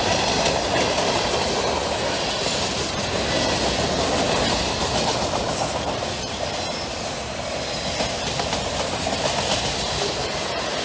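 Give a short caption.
Norfolk Southern mixed freight train's cars rolling past at speed: a loud, steady rumble and rattle of steel wheels on the rail with scattered clicks.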